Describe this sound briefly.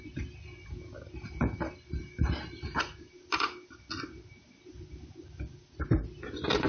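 Irregular knocks, taps and clicks from hands working the truck's plastic front-end trim and push-pin clips, some louder clusters of clunks, over a faint steady hum.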